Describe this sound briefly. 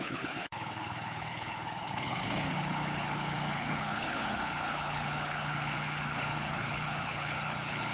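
Walk-behind mini tractor's small engine running steadily under load as its rotary tiller works the soil.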